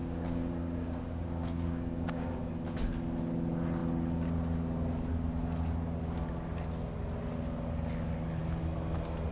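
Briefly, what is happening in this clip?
Mercedes-Benz coupe's engine idling steadily, with a few faint clicks over it.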